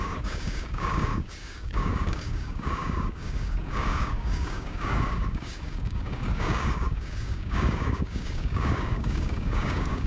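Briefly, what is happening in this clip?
Mountain bike descending fast on a loose, dusty trail: a steady rumble of wind and tyres with frequent rattling knocks from the bike.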